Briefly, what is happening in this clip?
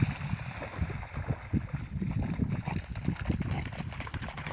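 Dutch shepherd dog splashing out through a shallow pond, with irregular sloshing splashes as it wades and swims.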